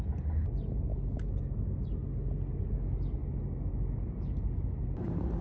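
Wind buffeting the microphone outdoors: a steady low rumble with no distinct events.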